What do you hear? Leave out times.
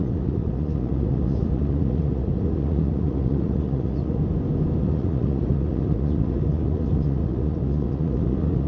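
Steady cabin noise of an Airbus A320 in cruise, heard inside the cabin: an even, low rumble of the engines and the airflow past the fuselage.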